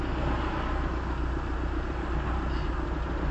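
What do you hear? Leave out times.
City traffic crossing an intersection, heard from inside a stationary car, over a steady low hum.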